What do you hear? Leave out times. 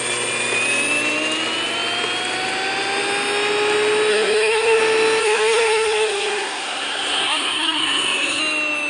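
Electric grain mill grinding wheat berries into flour: its high-speed motor gives a steady, high-pitched whine.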